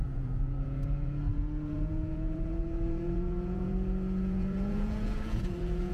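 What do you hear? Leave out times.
McLaren 600LT Spyder's twin-turbo V8 heard from inside the open-top car at speed. The engine note climbs as the car accelerates through the gears.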